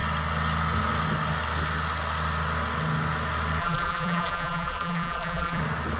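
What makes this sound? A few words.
tractor engine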